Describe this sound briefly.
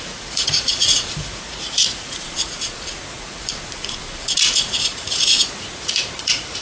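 Handling noise from a fishing rod and small items being moved about on a workbench: irregular sharp clicks, taps and short scrapes.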